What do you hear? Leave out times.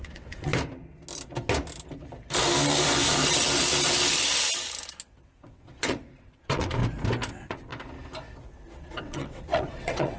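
Hand wrench working the bolts of a truck's parking brake retainer plate: irregular metal clicks and clinks.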